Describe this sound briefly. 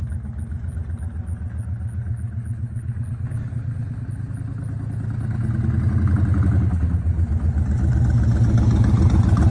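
Honda VTX1300 V-twin running through Cobra slip-on mufflers fitted with homemade lollipop inserts in place of the removed baffles, giving a deeper exhaust note.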